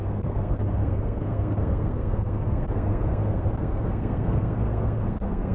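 Wind rush on an action camera's microphone, with the even drone of a Honda Beat scooter's single-cylinder engine underneath, while riding steadily.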